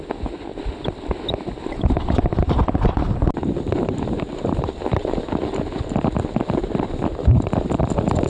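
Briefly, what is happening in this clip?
Cyclocross bike tyres crunching through fresh snow at a slow riding pace: a dense, irregular crackle.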